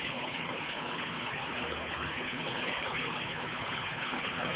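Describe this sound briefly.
Diesel engine of an Ikarus 280 articulated bus, heard from inside the passenger cabin, idling steadily.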